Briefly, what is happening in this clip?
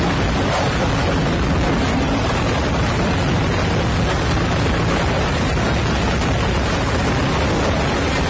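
Steady, loud rushing noise with a low hum beneath it, unbroken and unchanging throughout, like wind buffeting the microphone.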